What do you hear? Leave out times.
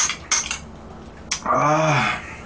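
Metal spoon and utensils clinking against a small bowl.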